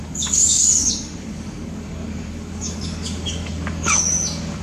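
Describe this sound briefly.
Birds chirping.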